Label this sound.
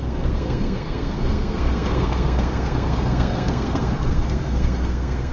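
diesel locomotive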